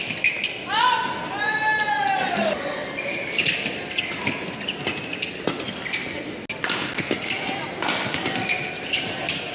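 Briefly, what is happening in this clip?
Badminton rallies.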